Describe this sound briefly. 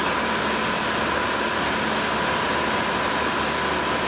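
Cessna 150's four-cylinder Continental O-200 engine and propeller running steadily in flight, heard from inside the cabin.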